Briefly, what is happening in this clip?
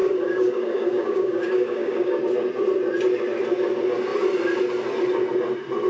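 Electric hydraulic pump of a 1/8-scale RC hydraulic excavator running with a steady whine, holding one pitch while the boom and bucket are moved.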